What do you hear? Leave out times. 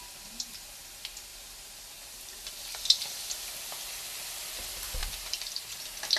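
Batter-coated acacia flowers deep-frying in hot oil: a steady sizzle with scattered crackles and a few sharper pops.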